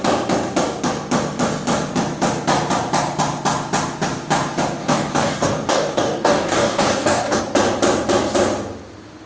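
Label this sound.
hammer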